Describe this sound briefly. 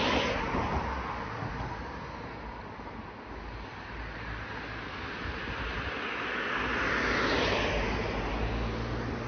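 Road traffic.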